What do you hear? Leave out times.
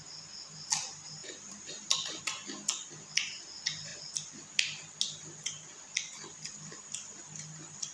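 Irregular light clicks and taps on a ceramic plate as rice is mixed by hand and curry is tipped from a bowl onto it, over a faint steady low hum.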